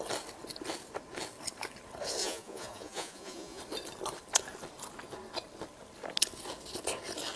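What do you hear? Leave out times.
Close-miked eating sounds: a person biting into and chewing glazed braised meat and raw red onion, with many irregular wet bites and sharp clicks.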